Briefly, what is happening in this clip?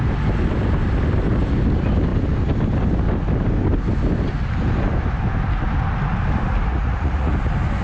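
Steady wind noise buffeting the microphone of a bicycle-mounted camera riding in a road race pack at about 23 mph.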